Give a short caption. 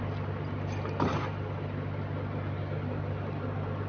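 Fishing boat engine running with a steady low hum.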